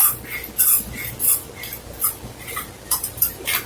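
Sharp scissors snipping through the edge of a diamond painting canvas, cutting between the rows of resin diamonds: a string of faint, short snips spaced irregularly.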